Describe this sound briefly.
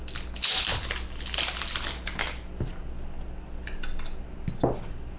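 Hands handling clear plastic trading-card cases.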